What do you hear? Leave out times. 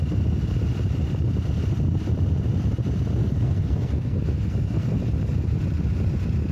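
Motorcycle engine running while riding, with a steady low rumble.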